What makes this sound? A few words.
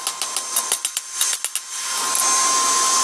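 hammer and anvil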